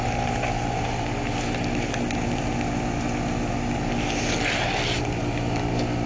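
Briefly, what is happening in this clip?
Ruud Achiever RP14 heat pump's outdoor unit in its defrost cycle: the compressor hums steadily with the outdoor fan stopped.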